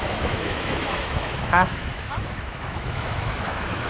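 Small surf waves breaking and washing up a sandy beach in a steady wash, with wind buffeting the microphone.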